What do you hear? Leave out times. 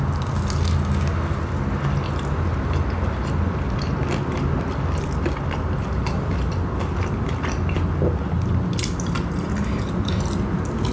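Close-miked chewing of a crumb-coated fried snack, with many small wet clicks and light crunches of the crust against a steady low mouth sound.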